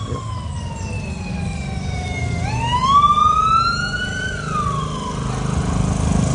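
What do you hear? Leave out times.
A siren wailing.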